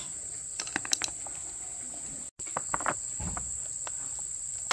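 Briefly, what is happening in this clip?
Steady high-pitched chorus of crickets, with scattered sharp clicks and knocks over it.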